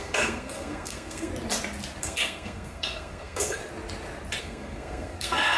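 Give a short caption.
Close-up eating sounds from a person sucking and picking meat off boiled suckermouth catfish by hand: irregular wet lip smacks and sucks.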